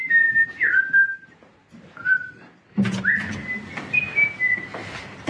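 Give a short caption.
A person whistling a short tune, a string of separate notes with a few slides between them.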